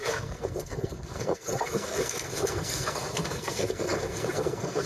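Squall wind gusting and buffeting the microphone aboard a small Miracle sailing dinghy, a steady rushing with a low rumble and scattered short knocks.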